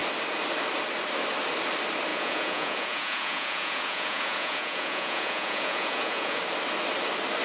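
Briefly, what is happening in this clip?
Six-unit 1990 Heidelberg Speedmaster 102 SPP sheetfed offset press running in production.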